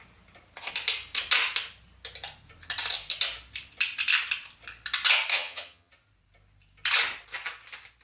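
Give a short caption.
Hands handling a wooden block with its paper pattern on a scroll saw table, with the saw switched off.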